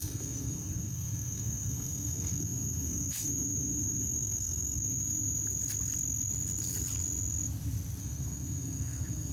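An insect's steady, high-pitched, unbroken trill that cuts off abruptly about three-quarters of the way through, over a steady low rumble and a few faint ticks.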